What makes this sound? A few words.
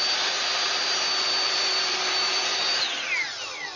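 miter saw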